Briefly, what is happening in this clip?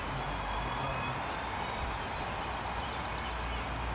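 Outdoor ambience: a steady background hiss with a low rumble, over which a bird gives quick runs of repeated high-pitched chirps.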